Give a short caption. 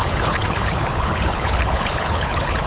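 Steady rush and trickle of flowing river water, with a low rumble underneath and small scattered ticks of splashing.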